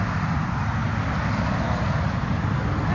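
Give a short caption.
Steady outdoor background noise: an even low rumble with a hiss above it and no distinct events.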